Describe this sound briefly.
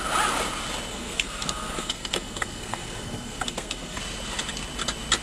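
Inside a car: the steady low rumble of the engine and road.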